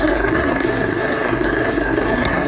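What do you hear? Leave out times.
Vertical drilling machine running steadily, its spindle turning with the feed halted at the depth stopper. A few sharp clicks sound over the hum.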